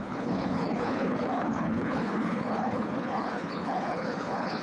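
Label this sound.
footstep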